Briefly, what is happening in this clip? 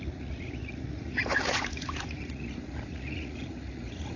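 Pond water sloshing and splashing against a concrete rim, with about seven brief splashes spread through, over a steady low outdoor rumble.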